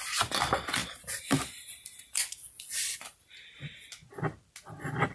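A paper scratch-off lottery ticket being handled and turned over, giving a scattered series of short scrapes, rustles and light clicks.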